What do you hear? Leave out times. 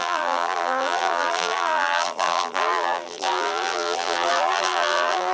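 Open-class hillclimb motorcycle engine (700 cc and up) at high revs as it launches and climbs a steep dirt hill, the pitch rising and falling rapidly as the throttle is worked.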